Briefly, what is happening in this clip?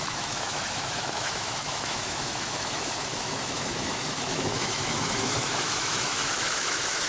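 Heavy rain falling with muddy runoff water running through a washed-out channel in a gravel road: a steady, even noise.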